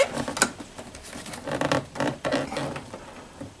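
Light clicks and scraping as fingers work the chrome inner door-handle trim of a Mercedes-Benz W116 door panel loose, with one sharper click about half a second in.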